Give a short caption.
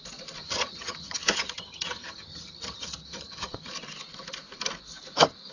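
Thin split-bamboo strips clicking and rattling lightly against one another as they are handled and woven into a bundle, in irregular small taps.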